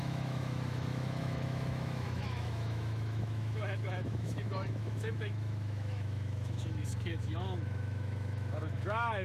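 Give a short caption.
Side-by-side UTV engine running steadily under way, heard from the cab.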